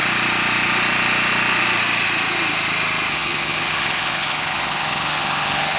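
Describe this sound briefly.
Small engine of a DeWalt 4300 machine running steadily.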